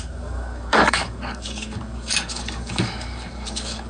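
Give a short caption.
Metal clicks and clinks of a 2006 Yamaha YZ250's transmission gears and shift forks being worked loose and lifted out of the crankcase half, parts knocking together.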